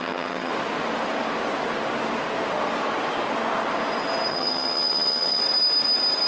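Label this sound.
train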